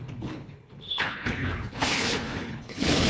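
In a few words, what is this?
cordless drill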